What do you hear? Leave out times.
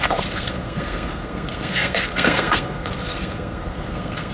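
Printed paper sheets rustling and sliding as they are flipped over one by one on a stack, in a few faint, scattered swishes.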